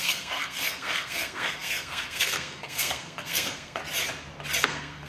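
Steel card scraper drawn repeatedly across a hard angelim-pedra bed rail, scraping off old glue residue down to bare wood. The strokes are short and scratchy, about two or three a second, and stop shortly before the end.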